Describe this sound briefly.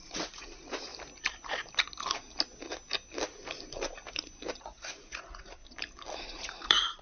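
Close-miked chewing and crunching of a mouthful of food.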